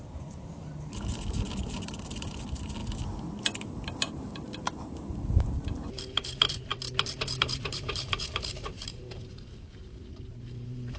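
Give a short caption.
Ratchet wrench clicking in several quick runs as the rear differential's mount bolts are backed out.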